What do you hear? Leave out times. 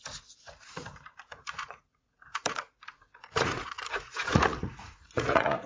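Hard plastic clicking, knocking and scraping from a car LED headlight assembly being handled as its wire harness connector is unplugged from the front bezel.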